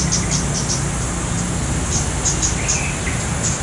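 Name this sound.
flowerpecker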